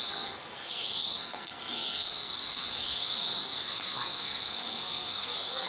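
A high, shrill insect buzz, swelling and fading at first and then holding steady from about two seconds in. Over it come a few sharp cracks of bamboo as a giant panda bites and chews a stalk.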